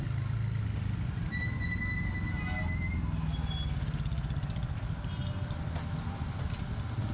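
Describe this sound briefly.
Street traffic: motorcycle and small-vehicle engines running and passing close by, a steady rumble that swells and fades.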